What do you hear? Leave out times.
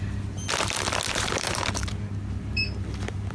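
Plastic packaging crinkling as it is handled.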